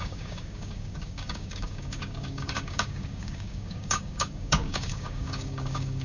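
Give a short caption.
Hand socket ratchet clicking in short irregular runs as a fastener is run in.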